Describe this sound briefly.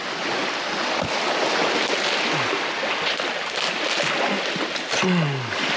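A coconut being husked on a sharpened wooden stake: a few sharp knocks and the tearing of fibrous husk as it is levered apart, over a steady wash of surf.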